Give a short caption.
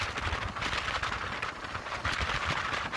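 Steady rushing wind and road noise of a motorcycle ridden at motorway speed, with a low rumble beneath.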